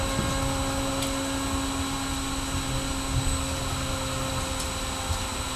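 Steady electrical hum with a few faint constant tones, one of them a high whine, over a low hiss.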